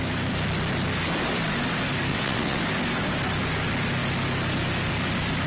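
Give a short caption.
The Napier-Bentley's 24-litre W12 Napier Lion aero engine running very loud while the car stands still, its pitch rising and falling a few times with the throttle.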